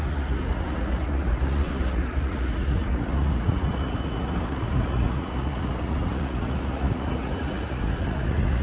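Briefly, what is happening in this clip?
Street ambience of road traffic: a continuous low rumble of vehicles with a wash of background noise.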